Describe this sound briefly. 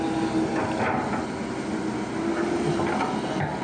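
Komatsu PC200 crawler excavator digging: its diesel engine and hydraulics run continuously, the note swelling and easing as the arm works.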